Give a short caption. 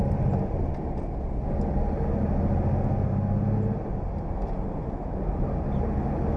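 Ford Aero Willys's six-cylinder engine pulling in third gear, heard from inside the cabin along with road noise.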